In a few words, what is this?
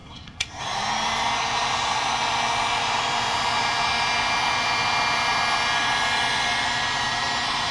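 heat gun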